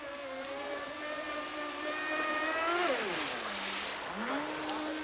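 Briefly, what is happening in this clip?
Battery-powered RC speedboat's electric motor whining at speed.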